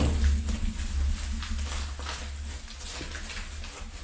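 Bubble wrap and cardboard being handled and pulled apart as a card is unwrapped: plastic crinkling and rustling, loudest in a sudden rustle right at the start, then many small crackles that slowly die down.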